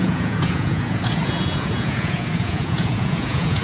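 Street traffic: motorcycle engines running close by as motorbikes pass along the road, over a steady low engine hum.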